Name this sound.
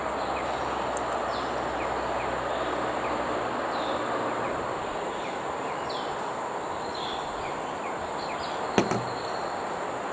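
outdoor ambience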